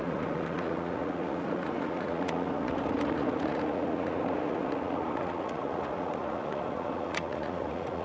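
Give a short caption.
Inside a moving car's cabin: steady engine hum with road and tyre noise. The engine note drifts slowly up and down, with a few faint ticks along the way.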